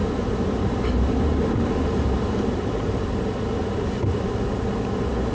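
Pickup truck heard from inside the cab, running with a steady hum while reversing slowly, the low rumble swelling briefly about half a second in. Two sharp clicks, one just after the start and one about three and a half seconds in.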